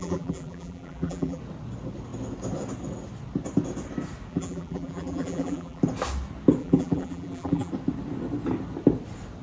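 Metal nib of a feather quill dip pen scratching quietly across paper in short, irregular strokes as words are handwritten.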